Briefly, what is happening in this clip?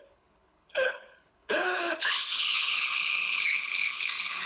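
A man crying and wailing: a few short gasping sobs.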